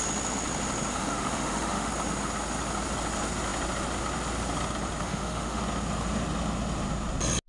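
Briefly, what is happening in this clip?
Engine of a small tracked paddy tractor running steadily as it crawls through a muddy rice field.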